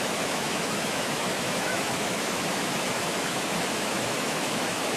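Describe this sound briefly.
Mountain river whitewater rushing over mossy boulders in a steep cascade: a steady, even rush of water with no breaks.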